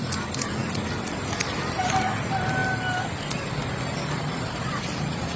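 Small wood fire crackling under a pan, with sharp pops scattered through it. About two seconds in, a distant animal call sounds: two short, steady notes, the second longer.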